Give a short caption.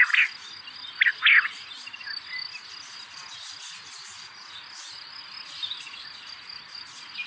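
Insects chirping in a steady, pulsing high trill, with three groups of louder short animal calls rising above it.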